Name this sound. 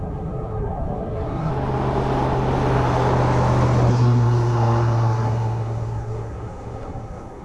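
car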